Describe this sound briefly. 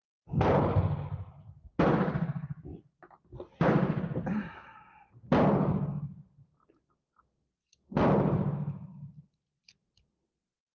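Gunshots from other shooters on the firing line: about eight loud bangs at irregular intervals, each with a short echoing tail.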